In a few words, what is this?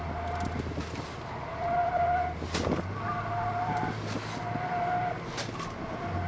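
tire squeal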